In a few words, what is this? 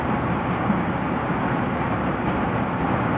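background noise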